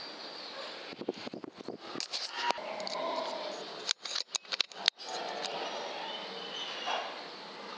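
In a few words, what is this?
air rifle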